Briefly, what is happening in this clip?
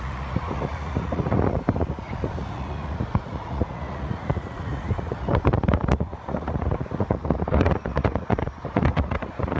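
Road noise of a moving car heard from inside it: tyre and engine hum underneath, with frequent gusts of wind buffeting the microphone.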